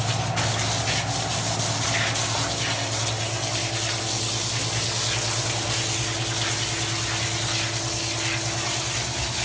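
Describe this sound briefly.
Handheld hose sprayer running a steady spray of water, rinsing shampoo out of a dog's coat and splashing on a stainless steel grooming tub, with a steady low hum underneath.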